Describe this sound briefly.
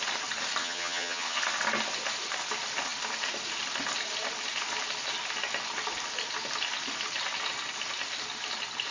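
Chicken pieces sizzling in butter in a cast-iron casserole on a gas burner as they brown: a steady frying hiss with scattered louder pops and crackles.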